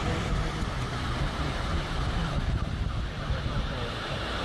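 Steady, dense outdoor noise of a flooded street, with distant voices faintly wavering underneath.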